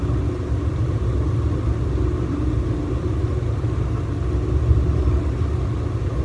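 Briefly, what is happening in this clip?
Steady low background rumble, strongest in the bass, with no distinct events.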